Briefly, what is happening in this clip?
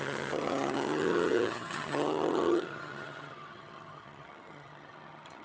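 Minibike's small Honda-clone four-stroke engine revving as the bike pulls away and rides up and down the driveway, the pitch rising with each acceleration.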